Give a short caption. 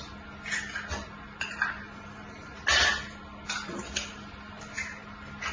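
Eggs being cracked one at a time against the rim of a jug.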